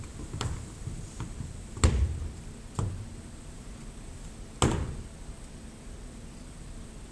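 Drill boots stamping on a wooden hall floor as cadets halt and turn: four single stamps spaced one to two seconds apart, the loudest near the end, each ringing on in the large hall.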